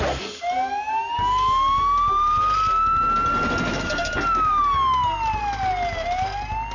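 Siren wailing: one tone rising slowly for about four seconds, falling for about two, then rising again, over a low pulsing background beat.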